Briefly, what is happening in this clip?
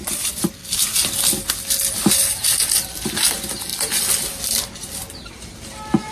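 Wheelbarrow pushed over dry leaves and grass, with footsteps, crunching of leaves and irregular soft knocks from the barrow.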